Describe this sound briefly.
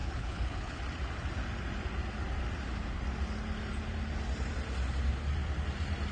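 Steady road traffic from cars, motorcycles and a van passing at a roundabout: a continuous rumble of engines and tyres.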